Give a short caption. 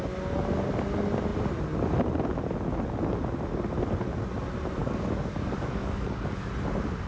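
Mercedes-AMG GLA 45's turbocharged four-cylinder engine at full throttle from a launch, heard from inside the cabin.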